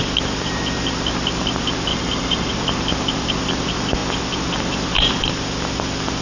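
Mechanical stopwatch: a click as it is started, then an even ticking about five times a second, and a louder click a little after five seconds in as it is stopped.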